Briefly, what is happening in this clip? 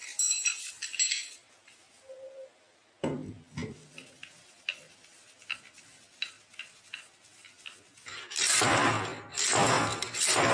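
Steel parts of a threaded-rod bearing puller clinking against a bench grinder's rusty cast-iron end cover as it is fitted.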